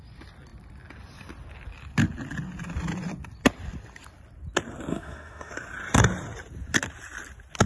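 Aggressive inline skates rolling on concrete, the wheel noise building from about one and a half seconds in, with about six sharp clacks of the skates striking ramps and landing.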